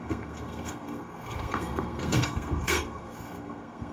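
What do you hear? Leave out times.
Small metal clicks and taps from a screwdriver and needle-nose pliers handling small metal lamp fittings.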